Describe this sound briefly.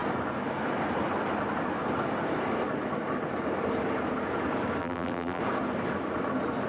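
Plastic agglomerator running, its rotor churning and cutting plastic film in the drum: a loud, steady rushing machine noise with a faint hum.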